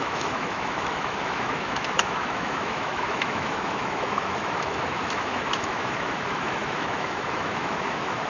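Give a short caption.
Stream water running steadily.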